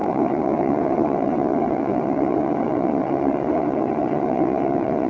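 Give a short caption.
Steady rushing of a waterfall pouring into a pool.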